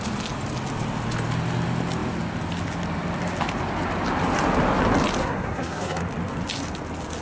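Steady low hum of a running vehicle, with scattered clicks and a broad swell of noise about halfway through.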